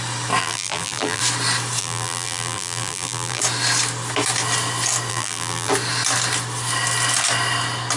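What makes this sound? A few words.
toilet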